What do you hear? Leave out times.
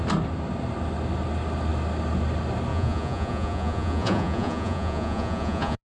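Caterpillar 320D excavator's six-cylinder diesel engine running steadily under hydraulic load as it digs and swings loads of sand.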